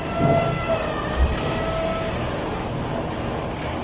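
A rooster crowing once: one long, steady-pitched call over the first two seconds that falls a little as it ends. A dull low thump comes about one and a half seconds in, over the soft sounds of wet cloth being handled.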